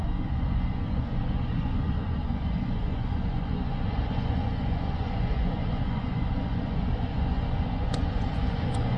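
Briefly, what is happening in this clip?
Air ambulance helicopter's turbine engines running during start-up and warm-up, heard from a distance as a steady rumble with a faint high whine.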